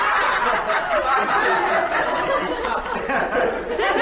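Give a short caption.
An audience laughing after a joke's punchline.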